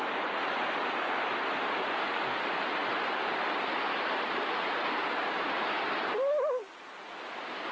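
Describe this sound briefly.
Steady rushing noise of water, like waves or surf.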